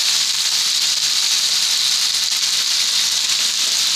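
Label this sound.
frying vegetables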